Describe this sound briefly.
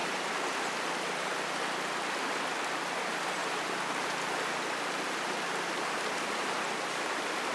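Creek water rushing steadily over a rocky shoal in a small rapid.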